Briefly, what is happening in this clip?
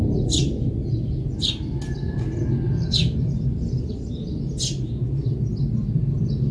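Eurasian tree sparrows chirping.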